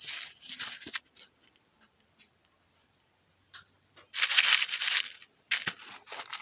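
A paper watermelon seed packet crinkling as it is handled, in short noisy bursts with a quiet stretch in between; the loudest come about four seconds in and again near the end, with a single click between them.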